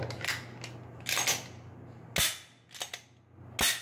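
A Glock pistol being handled: a series of sharp mechanical clicks and clacks from its parts being worked, the two loudest about two and a half seconds in and near the end.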